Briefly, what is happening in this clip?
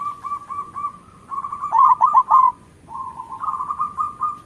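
Zebra doves (perkutut) cooing.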